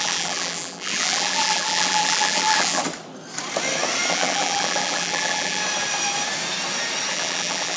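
Electric motor and gear whine of radio-controlled scale trucks driving on a hard floor. It is a steady high whine that cuts out briefly three times as the throttle is let off, then picks up again.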